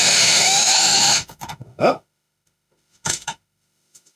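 Cordless drill-driver running with a universal gripping socket on a hexagonal lag screw, driving it into a wooden board. The motor's pitch rises slightly and it stops suddenly about one and a half seconds in, followed by a few light knocks.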